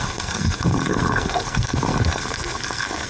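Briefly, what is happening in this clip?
Underwater ambience picked up by a camera in a waterproof housing: faint crackling with scattered clicks and knocks.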